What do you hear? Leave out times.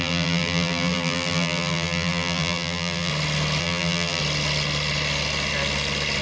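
Antique tractor's engine pulling a weight-transfer sled.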